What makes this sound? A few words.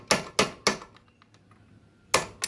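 hammer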